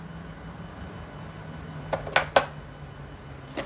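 Hard plastic action-camera mounts and a frame housing clicking and clacking as they are handled and set down on a desk: a quick run of three or four clicks about two seconds in and a single click near the end, over a steady low hum.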